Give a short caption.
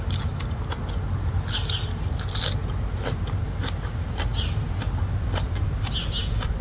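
Close-up chewing and biting of fresh coriander and papaya salad: a run of small crisp crunches and mouth clicks.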